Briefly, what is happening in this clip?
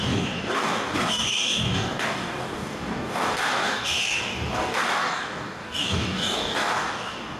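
A squash rally in a large hall: the ball is struck by rackets and slaps against the court walls in a string of sharp, irregular hits, mixed with high squeaks of shoes on the court floor. Voices murmur underneath.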